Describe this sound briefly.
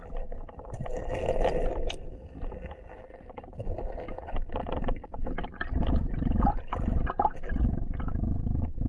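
Muffled underwater rumbling and gurgling of river current around a submerged action camera, swelling and fading irregularly.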